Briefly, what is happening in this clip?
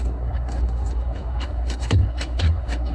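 Hands pressing and smoothing layered textured vinyl pieces stuck together with double-sided tape.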